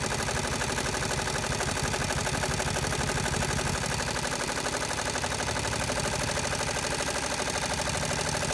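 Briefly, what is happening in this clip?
Multi-needle embroidery machine running steadily, its needle stitching a monogram into quilted fabric in a fast, even rhythm.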